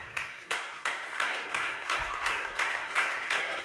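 Hands clapping in a steady rhythm, about three claps a second, with a faint voice underneath.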